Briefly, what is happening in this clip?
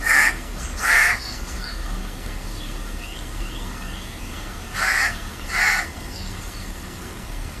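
A crow cawing.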